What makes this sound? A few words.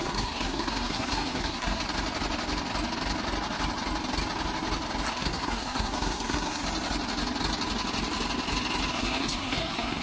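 crane engine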